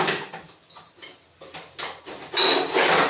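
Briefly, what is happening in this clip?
Clattering and rustling of kitchenware being handled, as a plate and a metal spoon are brought to a pot of popcorn. There are several separate clatters.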